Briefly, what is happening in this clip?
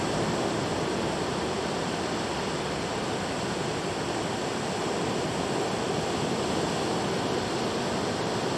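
Ocean surf: waves breaking and washing up the beach, a steady rush of noise.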